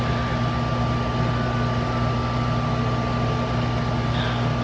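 Window air conditioner running: a steady hum with a constant drone and a faint higher whine over an even hiss.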